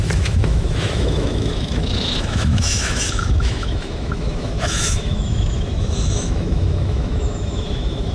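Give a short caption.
Cat purring close to the microphone, a steady low rumble.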